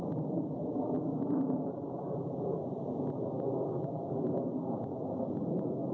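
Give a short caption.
Fighter jet engine noise from aircraft dogfighting in the sky: a steady low rumble that swells and eases a little.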